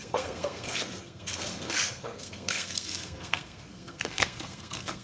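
Caged Asian pied starling giving a run of short, harsh, noisy calls, with a sharp click near the end.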